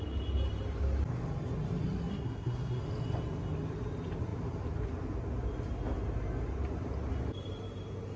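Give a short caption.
Steady street traffic noise with a low rumble, with short high tones coming and going.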